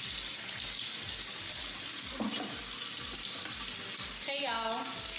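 Kitchen faucet turned on and running steadily into a stainless steel sink while hands are washed under it. A steady hiss and splash of water.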